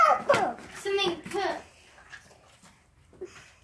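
A child's voice talking for about two seconds, then quiet with a few faint small clicks.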